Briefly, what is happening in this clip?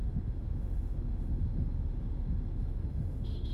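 Steady low rumble of a car being driven in slow traffic, heard from inside the car.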